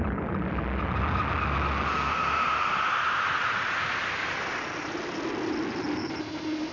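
Closing ambient noise soundscape of a death metal album: a rushing, noisy drone without a beat, with a steady low tone, slowly fading out.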